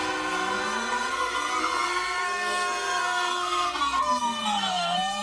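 Fire engine siren wailing, its pitch gliding slowly up for about two seconds and down for about two seconds, then rising again near the end, with a steady tone sounding beneath it.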